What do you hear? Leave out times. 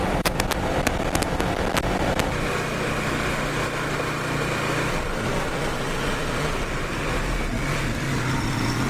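ATV engine running while the four-wheeler is ridden.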